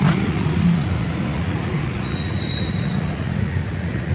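Steady low rumble of motor-vehicle traffic running nearby.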